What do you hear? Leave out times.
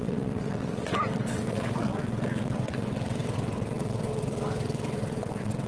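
A ride-on mower's engine drones steadily across the field.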